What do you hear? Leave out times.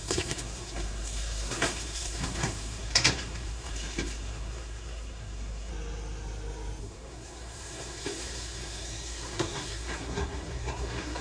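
Tata Hitachi EX200LC excavator's diesel engine running steadily while its steel bucket scrapes and knocks against rock and dirt.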